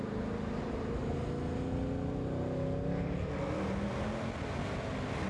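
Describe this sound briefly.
Mercedes C63 AMG's naturally aspirated 6.2-litre V8, very loud, heard from inside the cabin.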